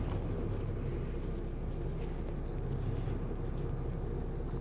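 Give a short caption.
Volvo B7RLE bus engine running, heard from inside the passenger saloon: a steady low drone, with a few sharp clicks or rattles.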